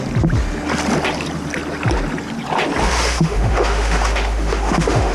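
Legs wading through a shallow river, the water splashing with each stride about every second or so, over a low steady rumble.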